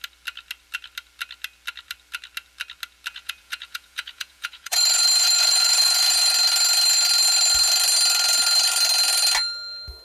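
Alarm clock ticking fast and evenly, then its bell ringing loudly for about five seconds before cutting off, waking the sleeper.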